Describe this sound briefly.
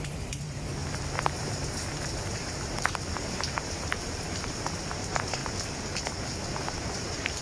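Steady rain falling on plant leaves.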